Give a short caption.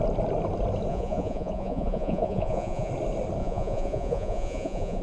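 Muffled underwater ambience picked up by a camera underwater during a scuba dive: a steady low rush of water with gurgling.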